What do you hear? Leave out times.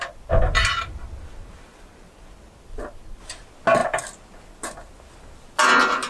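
Scattered light knocks and clatters from an aluminium ladder being carried and opened out.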